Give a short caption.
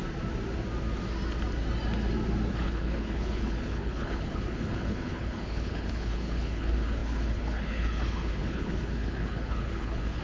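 Outdoor city ambience: a steady low rumble, with faint distant voices now and then.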